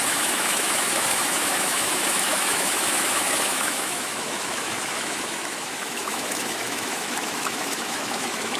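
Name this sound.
stream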